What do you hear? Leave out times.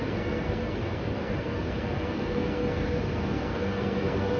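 A train running steadily: a continuous hum with a held tone over it.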